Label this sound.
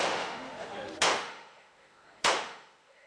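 pistol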